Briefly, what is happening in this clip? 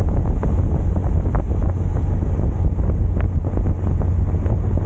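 Wind buffeting the microphone: a steady low rumble with a few faint clicks.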